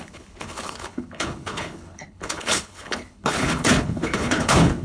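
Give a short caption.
Metal desk drawers pulled open and rummaged through.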